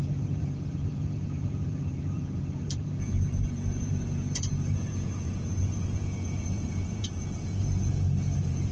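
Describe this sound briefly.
Heavy semi-truck's diesel engine droning steadily, heard from inside the cab with road noise, under a heavy load.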